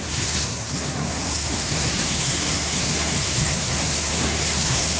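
Steady rushing spray of a large public fountain's water, which grows a little brighter and louder about two seconds in, over a low steady hum.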